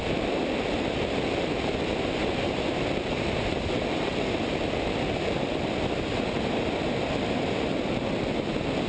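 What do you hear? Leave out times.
Sound from a camera on board an RC airplane in flight: a loud, steady rush of wind over the microphone mixed with the plane's motor and propeller running.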